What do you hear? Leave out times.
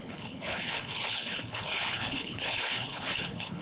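Plastic courier pouch crinkling and crackling irregularly as it is handled and worked open by hand.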